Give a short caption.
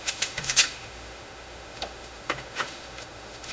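Scattered light metallic clicks and scrapes of needle-nose pliers and a screwdriver working a cotter pin out of a rusted castle nut on a car's outer tie rod end.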